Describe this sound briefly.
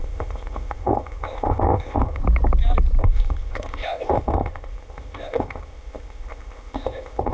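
Baitcasting reel cranked in short retrieves from a kayak, with water sounds and irregular louder bursts and knocks throughout.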